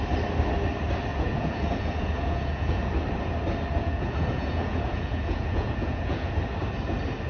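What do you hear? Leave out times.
Odakyu Line electric commuter train running on the station tracks: a steady low rumble with a faint whine, slowly getting quieter.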